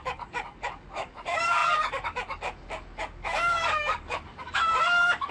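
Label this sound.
chicken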